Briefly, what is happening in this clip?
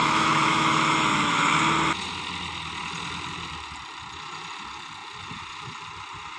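Massey Ferguson tractor's diesel engine running steadily under load, driving a PTO straw chopper-thresher.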